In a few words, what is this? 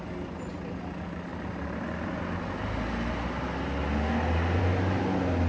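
vehicle engine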